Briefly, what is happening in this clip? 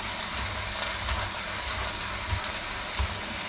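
Chef's knife cutting tomatoes on a bamboo cutting board.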